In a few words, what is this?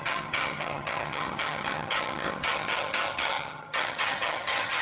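hammer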